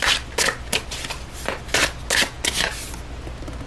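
A deck of tarot cards being shuffled by hand: a run of about eight quick, sharp card slaps that stops about three seconds in.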